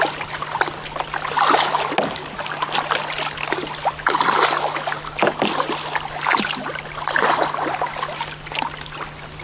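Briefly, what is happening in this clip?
Kayak paddle blades dipping and pulling through the water in irregular strokes, with splashing, bubbling and dripping. A faint steady hum runs underneath.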